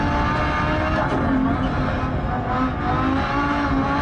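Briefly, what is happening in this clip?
Rally car engine revving hard.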